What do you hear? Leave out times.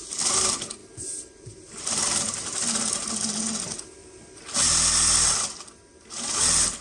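Zoyer ZY2290-D4 computer-controlled high-speed zigzag sewing machine stitching a zigzag seam in a series of short runs, stopping and starting again several times with brief pauses between.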